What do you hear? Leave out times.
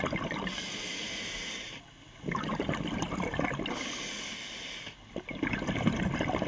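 Scuba diver breathing through a regulator underwater.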